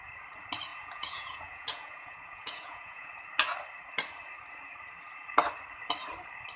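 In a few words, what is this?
stirring spoon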